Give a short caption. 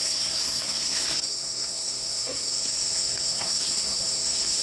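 Steady high-pitched chorus of insects, dipping briefly a few times.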